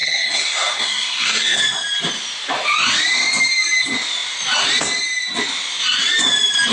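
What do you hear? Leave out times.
Corded electric drill driving screws through fibre-cement board into a metal stud.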